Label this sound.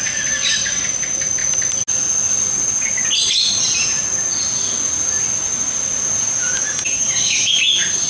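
birds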